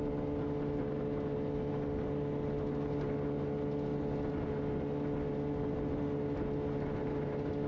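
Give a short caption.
Small tiller-steered outboard motor pushing a skiff at speed with a loud, steady note.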